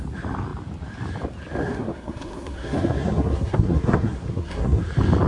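Wind buffeting the microphone as a low, uneven rumble that grows louder about halfway through.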